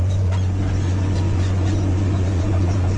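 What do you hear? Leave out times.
Massey Ferguson 8210 tractor engine running steadily under load with a deep, even drone while pulling a disc harrow through a mustard cover crop, with faint scattered clicks and rattles.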